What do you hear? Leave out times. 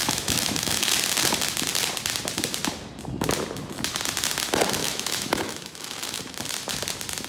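Ground fountain firework spraying sparks with a dense, steady crackling hiss.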